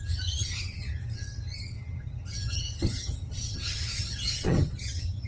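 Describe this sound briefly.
Birds chirping, with a steady low rumble underneath.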